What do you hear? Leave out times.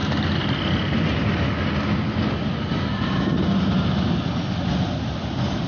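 Motorcycle and vehicle engines rumbling in a slow-moving procession, with a steady high-pitched whine above them.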